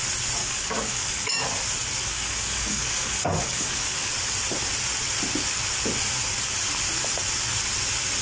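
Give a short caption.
Diced onions and bell peppers sizzling steadily in a frying pan while a wooden spoon stirs them, with scattered clicks of the spoon against the pan.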